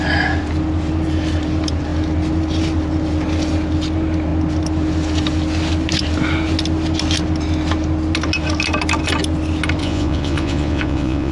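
Light clicks and taps of hand tools on metal hose fittings as a burst hydraulic hose is taken off a tractor. They are mostly bunched between about six and ten seconds in, over a steady low hum.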